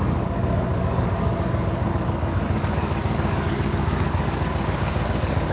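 1970 Chevrolet Corvette's numbers-matching 350 cubic-inch small-block V8, fitted with side pipes, idling steadily.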